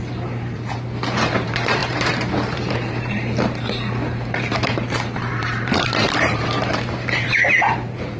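A bag of Hot Fries crinkling and rustling as it is handled, in irregular crackles that grow louder in the second half.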